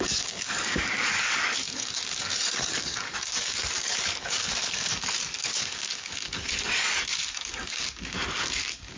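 Clear plastic cover film on a diamond painting canvas crinkling and crackling as hands lift it to let air under and smooth it back down over the glue. The crackling goes on irregularly throughout.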